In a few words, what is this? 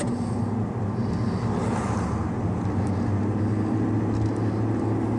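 car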